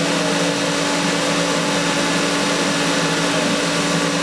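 Water tunnel's pump and motor running: a steady mechanical hum with a few constant low tones under an even rushing hiss of circulating water.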